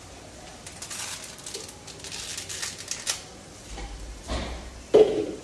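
A bundle of dry spaghetti being snapped in half by hand: a quick run of sharp cracks and crackles. About four and a half seconds in comes a single loud clank of metal with a short ring.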